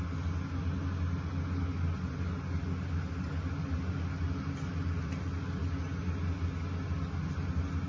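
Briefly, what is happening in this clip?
Steady low mechanical hum and rumble, like a running motor, with a few faint light ticks.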